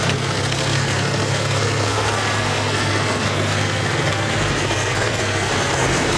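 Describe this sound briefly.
Tracked tanks driving past at close range: a loud, steady low engine drone with rumble from the tracks.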